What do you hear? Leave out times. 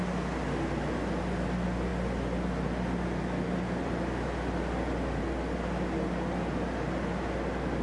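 Engine of the UHAC tracked amphibious vehicle running with a steady low drone while its tracks churn the water, in the enclosed steel well deck of a dock landing ship.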